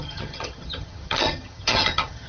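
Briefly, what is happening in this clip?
Hand ratchet wrench clicking in repeated bursts as the bolts of a steel spare wheel carrier's mounts are tightened, with tool-on-metal clicks and knocks between.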